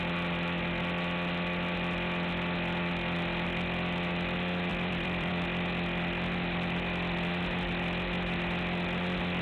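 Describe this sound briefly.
RC model airplane's motor and propeller running at a steady pitch in cruising flight, heard up close from the landing gear.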